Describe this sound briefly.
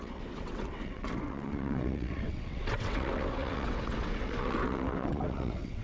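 Wind buffeting the camera microphone and a mountain bike's tyres rumbling over a dry dirt trail at speed, with frequent knocks and rattles as the bike hits bumps.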